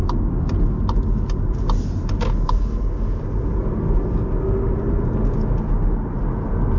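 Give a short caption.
Skoda Kamiq 1.0 TSI on the move: steady low engine and road rumble.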